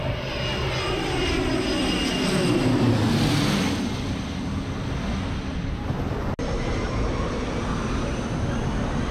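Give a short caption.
A small aircraft flies low overhead on its landing approach, its engine note falling steadily in pitch as it passes.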